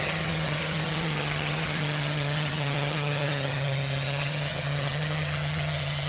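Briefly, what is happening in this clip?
Pulling tractor's diesel engine at full throttle, dragging a weighted sled under heavy load.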